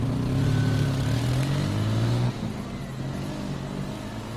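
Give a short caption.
A van pulls away.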